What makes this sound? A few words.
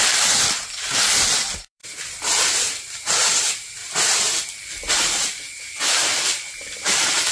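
woodworking hand tool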